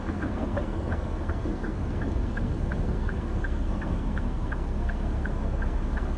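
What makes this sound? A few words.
turn signal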